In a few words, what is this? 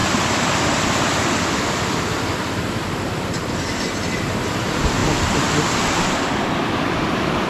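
floodwater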